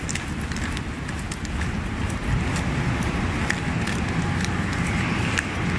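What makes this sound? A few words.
background noise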